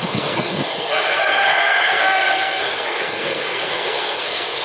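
One long animal call of about two seconds at a steady pitch, starting about a second in, over faint steady background noise.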